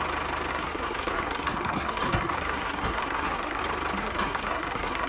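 Mini tractor's small engine running steadily, a fast, even chugging with a faint steady whine above it.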